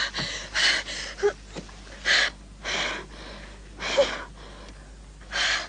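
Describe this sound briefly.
A woman in labour gasping and panting hard, quick breathy gasps with a few short moaning cries, coming in clusters with brief pauses between.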